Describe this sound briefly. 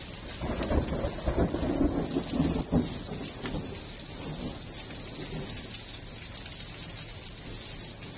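Heavy monsoon rain falling steadily on gravel, stone pavers and shrubs, with a continuous hiss.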